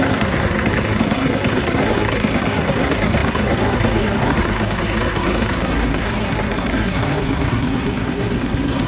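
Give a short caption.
Iseki TPC15 crawler tractor's three-cylinder diesel engine idling steadily.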